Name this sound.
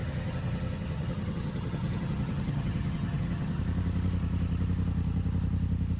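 motorcycle engine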